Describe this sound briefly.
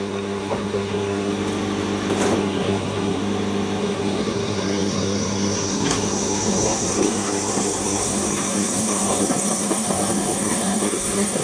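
Siemens Serie IQ WIQ1430 washing machine in its cotton final spin: a steady motor hum.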